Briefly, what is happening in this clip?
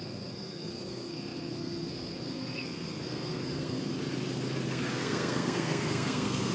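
Outdoor ambience: insects keep up a steady high drone while short bird chirps come now and then.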